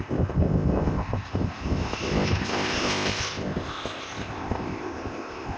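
Wind buffeting the microphone over street traffic, with a passing vehicle growing loudest around the middle.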